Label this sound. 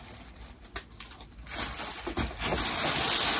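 shopping bag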